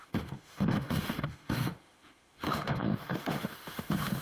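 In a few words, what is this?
dog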